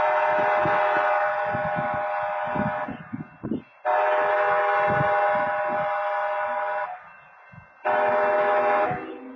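Railroad crossing horns sounding the grade-crossing pattern: two long blasts, a short one, then a long one, each a steady multi-note horn chord. A lower horn chord joins under the short and last blasts: the locomotive's own horn sounding at a crossing whose wayside horns are already active.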